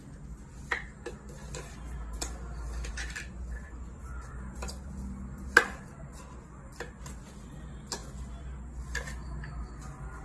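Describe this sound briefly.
Plastic spoon knocking and scraping against a plastic bowl as chopped fruit salad is stirred: irregular sharp clicks.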